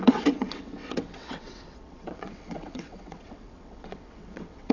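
Bumps, knocks and light clicks of a laptop and equipment being handled and set up on a lectern: a cluster of bumps at the start, then scattered small clicks and taps, with one sharper knock near the end.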